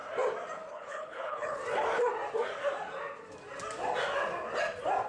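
Several dogs barking and yipping, many short overlapping barks in quick irregular succession.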